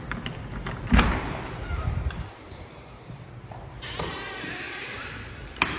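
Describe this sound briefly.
An interior door being opened and passed through.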